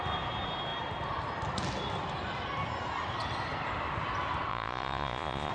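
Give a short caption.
Indoor volleyball in a large echoing hall: a few sharp smacks of the ball being served and hit, over a steady din of voices and play from neighbouring courts, with short high squeaks or whistles.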